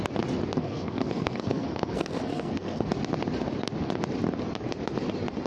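Aerial fireworks display: a dense, continuous barrage of shell bursts and crackle, with sharp bangs several times a second.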